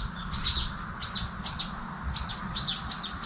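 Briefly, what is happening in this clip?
A bird outside calling in a quick series of about a dozen short, high, down-slurred chirps.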